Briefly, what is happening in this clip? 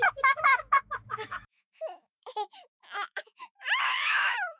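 Several women laughing and giggling in short, high-pitched bursts.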